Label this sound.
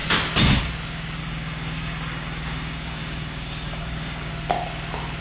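thud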